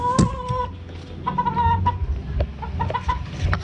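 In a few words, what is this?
chicken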